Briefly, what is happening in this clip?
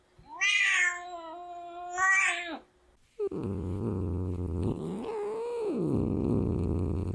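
Domestic cat meowing and purring.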